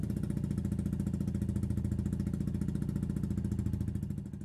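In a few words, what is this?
motorcycle exhaust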